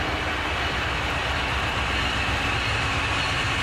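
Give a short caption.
Norfolk Southern diesel locomotive No. 9970 sounding its air horn.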